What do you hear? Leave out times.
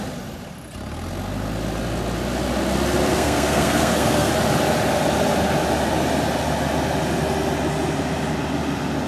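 JCB 3DX backhoe loader's four-cylinder diesel engine running under load as the machine pushes soil with its front bucket.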